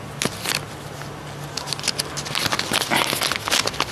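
Small clear plastic bag of metal charms being handled: the plastic crinkles and the charms click inside, a few crackles in the first second, then a quick run of sharper clicks and crinkles about two and a half seconds in.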